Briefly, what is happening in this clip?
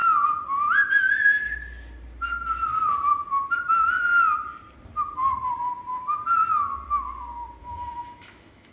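A person whistling a tune.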